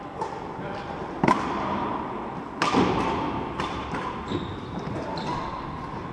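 Badminton rally: sharp strikes of rackets on the shuttlecock, about seven in all with the loudest about one and two and a half seconds in, together with players' shoes on the wooden court, echoing in the sports hall.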